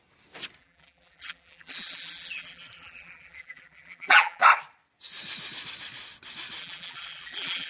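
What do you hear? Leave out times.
White spitz-type dog on a chain barking in short barks, singly and in quick runs of two to four.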